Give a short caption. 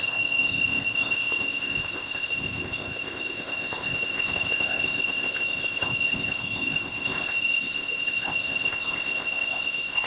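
Night insect chorus: a steady high-pitched trill with dense high buzzing above it and a faint chirp repeated at an even pace.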